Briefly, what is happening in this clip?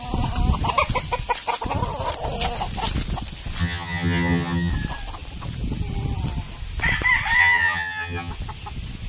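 Roosters calling in a yard.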